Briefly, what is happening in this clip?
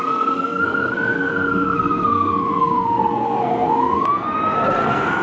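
Fire truck siren wailing.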